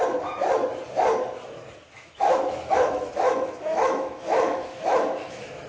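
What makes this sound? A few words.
dog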